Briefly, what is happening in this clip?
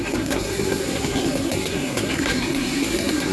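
Stock Husqvarna 3120XP chainsaw's big two-stroke engine idling steadily, off the throttle between cuts.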